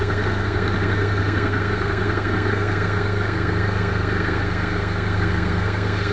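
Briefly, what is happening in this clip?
Steady low engine hum of a vehicle driving slowly, heard from inside its cab.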